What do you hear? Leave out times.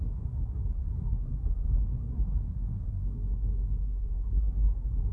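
Turbocharged Mazda MX-5 engine and road rumble heard inside the cabin.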